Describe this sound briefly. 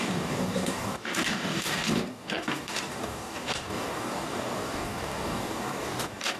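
A countertop air-fryer oven's running hum dies away as it finishes. Scattered clicks, knocks and clatters follow as the oven and its wire tray are handled.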